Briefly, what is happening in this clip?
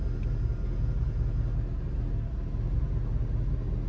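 Chevrolet 400 small-block V8, fitted with a gear drive, being started.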